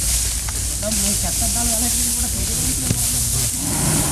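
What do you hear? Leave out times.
Steady, high-pitched shrill hiss of an insect chorus.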